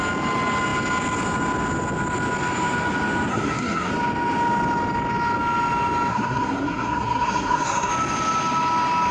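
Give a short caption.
de Havilland Vampire's Goblin turbojet running at taxi power: a steady jet roar with a high whine on top.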